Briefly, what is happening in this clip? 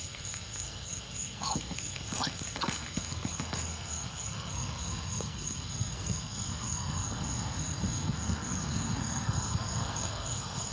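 Insects chirping in a steady, high, evenly pulsing chorus.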